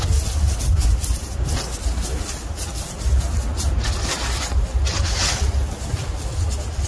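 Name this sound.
grass clippings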